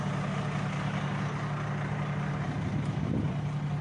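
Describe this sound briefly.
Fire engine idling steadily, a low even hum.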